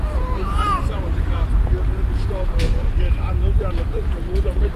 cologne, neusserstrasse, agneskirche, platz - koeln, neusserstrasse, agneskirche, platz
parkbankgespräche, kinder hüpfen auf abdeckung zu u-bahnschacht
project: social ambiences/ listen to the people - in & outdoor nearfield recordings